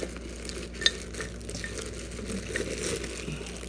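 Clear plastic wrapping rustling and crinkling as it is handled, with light scattered clicks and a sharper click about a second in.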